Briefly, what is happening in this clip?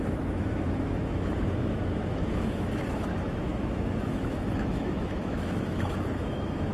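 Steady low drone of boat engines over the noise of harbour water, with some wind on the microphone.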